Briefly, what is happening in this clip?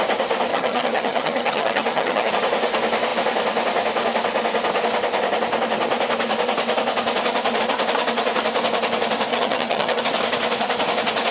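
Narrow-gauge steam train running, heard from the carriage right behind the Double Fairlie locomotive: a steady, fast rattling clatter of wheels and carriage on the track.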